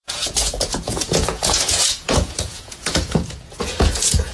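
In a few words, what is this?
cat paws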